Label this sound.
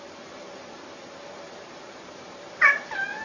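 cat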